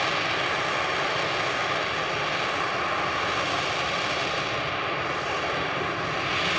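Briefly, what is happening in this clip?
BAE Hawk T2 jet trainer's Adour turbofan at take-off power: loud, steady jet noise with a whine as the jet accelerates down the runway.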